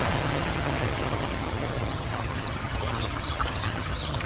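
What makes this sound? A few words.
water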